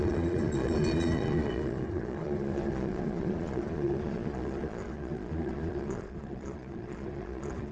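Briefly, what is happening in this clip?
Track bicycles racing on a velodrome: a steady rush of wind and tyre rumble.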